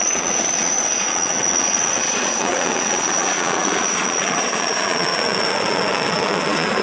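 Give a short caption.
Sikorsky S-64 Air-Crane (CH-54B) heavy-lift helicopter in flight.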